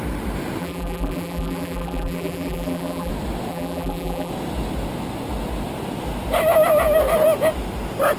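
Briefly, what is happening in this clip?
Steady wash of surf on a sandy beach.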